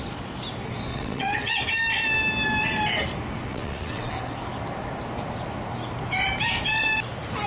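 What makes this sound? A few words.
rooster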